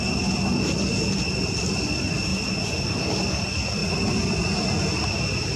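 Outdoor ambience: a steady, high, even insect drone over a continuous low rumble.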